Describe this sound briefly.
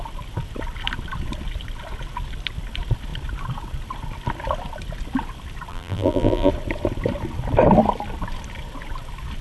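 Muffled underwater sound picked up through a camera's waterproof housing: a steady low rumble of water moving around the case.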